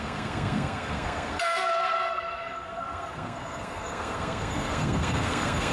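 Siemens Vectron electric locomotive's horn gives one long blast, starting suddenly about one and a half seconds in and dying away about two seconds later. This is the Rp1 'attention' warning signal. Wind rumbles on the microphone, and the noise of the approaching freight train grows near the end.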